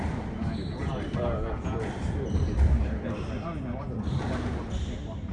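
Squash ball bouncing on a hardwood court floor with a few dull thuds, the loudest about two and a half seconds in, under indistinct talk.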